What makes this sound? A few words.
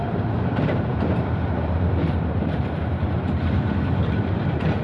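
passenger train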